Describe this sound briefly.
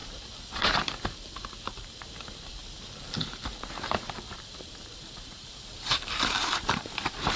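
Plastic blister packaging of a boxed toy engine being handled and torn open: crinkling, tearing and sharp clicks.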